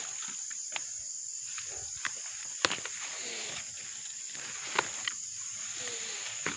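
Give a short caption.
Steady high-pitched insect drone, with scattered sharp snaps and rustling close by.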